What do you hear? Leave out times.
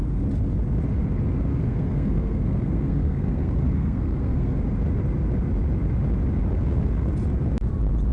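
Jet airliner cabin noise at a window seat beside the engine, in flight at low altitude.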